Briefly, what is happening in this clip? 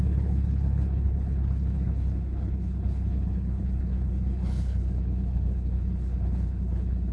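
2001 Toyota Tacoma engine started with the key. Keys jangle.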